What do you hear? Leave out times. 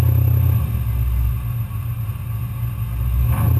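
Mud-bogging pickup truck's engine revving up and down in waves as it pushes through a flooded mud trail, heard loud and close.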